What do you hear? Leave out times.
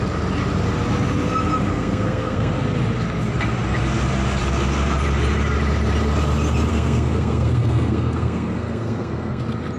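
Road traffic by a highway.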